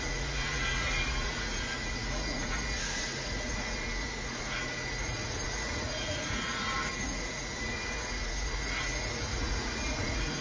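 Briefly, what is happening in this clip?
Hermle five-axis CNC machining center milling a metal part: a steady spindle whine with a few held tones over the scratchy hiss of the cutter.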